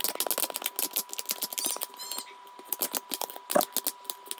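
Dust-absorber sticker dabbed again and again on the phone's glass screen: quick runs of small sticky ticks and clicks as it is pressed down and peeled off. The clicks come thick at first, thin out with a short lull near the middle, then pick up again.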